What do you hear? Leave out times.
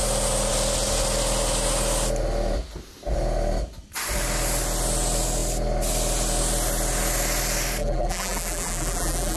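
Airbrush spraying paint in long hisses, broken by a few short pauses, over the steady hum of a small air compressor.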